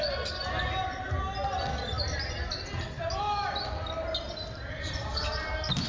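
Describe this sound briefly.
Indoor volleyball game in a large, echoing gym: players and spectators shouting short calls, with the thud of the ball being struck and landing on the hardwood floor.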